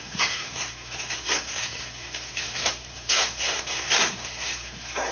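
Wrapping paper crinkling and tearing in short bursts as a toddler pulls a present open, the two loudest rips about three and four seconds in.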